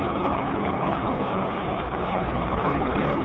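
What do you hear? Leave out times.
Several small single-cylinder two-stroke Puch 50cc moped engines running and being revved up and down, their pitches wavering over one another.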